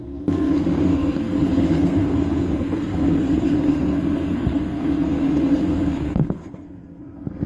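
Homemade wooden 3D printer running a print: its stepper motors and the print head's cooling fan give a steady mechanical hum with a buzzing tone. A single sharp thump comes near the end, followed by about a second that is quieter before the hum returns.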